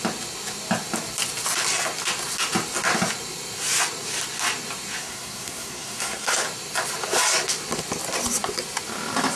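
Irregular soft clicks and brief paper rustles as a cat paws and mouths at a cord lying on an open paper notebook, with a few longer rustles in the middle.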